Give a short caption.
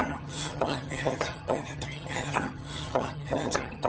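Low, steady rumble inside a car.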